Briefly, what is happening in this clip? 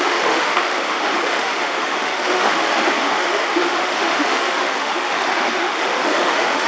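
Steady, even rushing hiss with no distinct events, a water-like noise that holds at the same level throughout.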